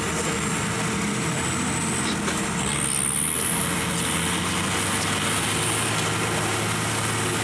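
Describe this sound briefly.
Off-road truck engine revving up and down under load in deep mud.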